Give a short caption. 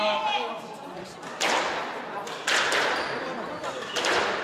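A squash rally.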